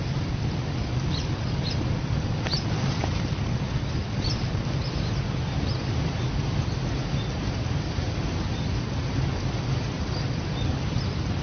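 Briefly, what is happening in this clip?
Insects trilling: a steady high-pitched, finely pulsed trill over a low hum of outdoor background noise.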